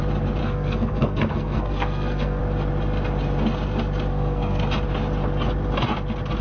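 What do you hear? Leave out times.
Kubota KX057-4 mini excavator's diesel engine running steadily, heard from the operator's seat.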